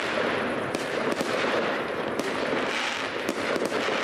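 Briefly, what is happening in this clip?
Fireworks going off in a dense, continuous run of overlapping bangs and crackles with no pause. The reports of several neighbouring riverside displays going off at once blend into one another.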